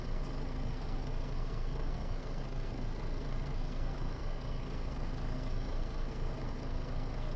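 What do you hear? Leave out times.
MAN Lion's City NL 283 city bus's diesel engine idling steadily at an unchanging pitch.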